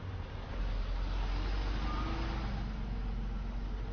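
Air hissing steadily out of a mountain-bike tyre valve as the pressure is let down, starting about a second in, over a low rumble.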